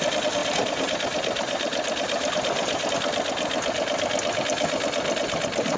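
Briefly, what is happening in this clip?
Boat engine running steadily, a mechanical drone heard on board.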